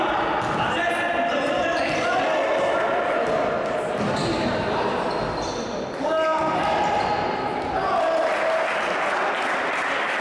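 Basketball game in a large gym: a ball bouncing on the wooden court amid players' shouts, with a steady bed of hall noise.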